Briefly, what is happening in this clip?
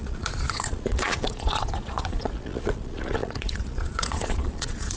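Close-miked biting and chewing of a chocolate-coated ice cream bar on a stick, the hard chocolate shell cracking and crunching in many irregular sharp snaps.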